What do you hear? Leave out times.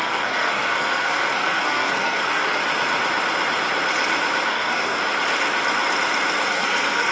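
An engine idling steadily.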